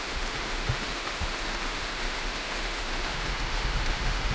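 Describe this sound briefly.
Steady rain falling, heard as a hiss of many small drop ticks, over a steady low rumble.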